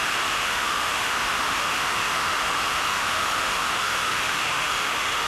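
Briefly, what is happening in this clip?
Yamaha WR250 enduro motorcycle riding a dirt track, heard through an onboard camera as an even, steady rushing hiss of wind and engine, with no distinct engine note or separate knocks.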